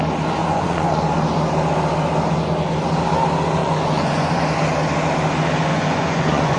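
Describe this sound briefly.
Diesel engines of an Arjun 555 and a Kubota 5501 tractor running hard under load as they pull against each other in a tug-of-war, with a crowd shouting over them.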